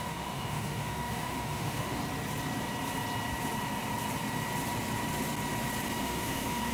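Diamond wire stone saw running, its wire travelling over the guide wheels and cutting through a stone block: a steady, loud mechanical hiss with a constant high whine.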